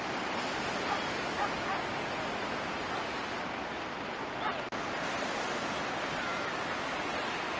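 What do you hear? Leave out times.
Steady wash of sea surf over a rocky shore, an even rushing noise with no distinct wave breaks.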